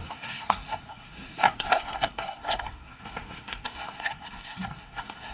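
Scattered light metallic clicks and taps from the throttle linkage of a David Brown 996 tractor being worked by hand.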